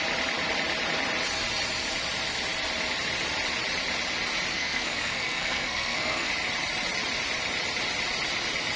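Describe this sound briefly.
Sawmill band saw running as its blade cuts lengthwise through a dense-grained teak beam.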